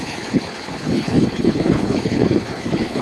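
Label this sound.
fan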